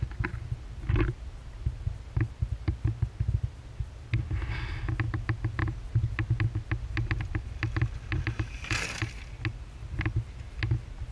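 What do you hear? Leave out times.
Giant Trance Advanced mountain bike riding a rocky track, heard from a mount on the bike: a low rumble with frequent irregular sharp clacks and rattles as it goes over stones, and a few short bursts of tyre crunch on gravel.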